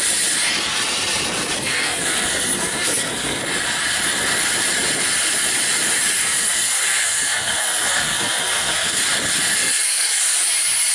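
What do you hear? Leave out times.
Oxy-fuel cutting torch burning out a steel leaf spring shackle bushing: a loud, steady hissing rush of flame and cutting oxygen, starting abruptly.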